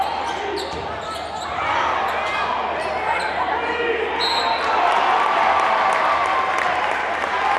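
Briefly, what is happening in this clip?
Live basketball game sound in a gymnasium: a basketball bouncing on the hardwood floor with sharp knocks, under continuous crowd chatter and shouts from players and spectators.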